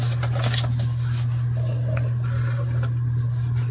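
A steady low electrical hum, with faint rustles and light handling of paper as a glue bottle is pressed to a small folded paper pocket.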